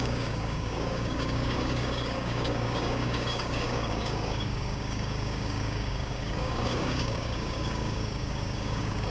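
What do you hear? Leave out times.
ATV engine running steadily as the vehicle drives along, heard from on board.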